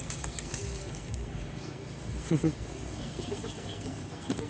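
Two short, quick animal calls in a row about two seconds in, over a low steady outdoor background, followed by a single sharp click.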